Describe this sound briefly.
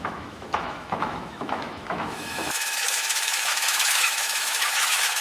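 Many feet running and thudding on a wooden gym floor as a crowd of students hurries to desks.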